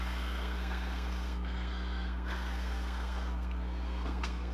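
A steady low hum under everything, with a hissy rubbing that comes and goes: fine wet sandpaper (2000 grit) scrubbing a polished aluminium motorcycle clutch cover.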